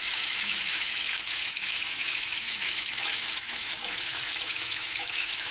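Fish pieces shallow-frying in oil in a non-stick pan: a low, steady sizzle with a few faint pops. Both sides are already fried, and the pieces are being kept on the heat to drive out their remaining water.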